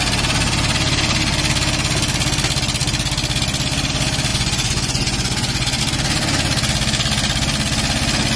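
Tata Hitachi mini excavator's diesel engine running steadily as the machine swings round and works its boom.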